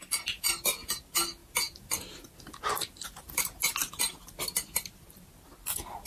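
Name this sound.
chopsticks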